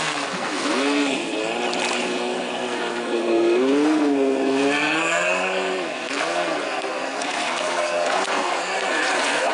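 Kawasaki X2 jet ski's two-stroke engine revving as it runs across the water, its pitch rising and falling over and over, loudest about three and a half seconds in.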